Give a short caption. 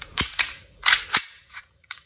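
Sharp clicks and clacks of a WE Glock 19 gas blowback airsoft pistol being reassembled by hand: the slide fitted back onto the frame and worked back and forth, some clicks in quick clusters.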